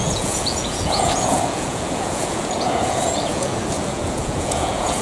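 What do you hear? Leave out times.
A small zip-lock plastic bag crinkling as it is handled, over a steady rush of outdoor air.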